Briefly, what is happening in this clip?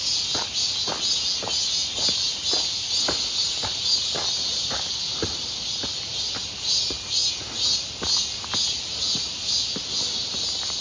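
Cicadas singing in chorus: a steady high buzz that swells and pulses in places.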